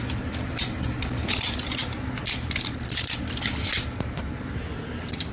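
A string of sharp clicks and light metal rattles as the telescopic pan bar of a Manfrotto 509HD video head is handled and pulled out to extend it. The clicks die away about four seconds in.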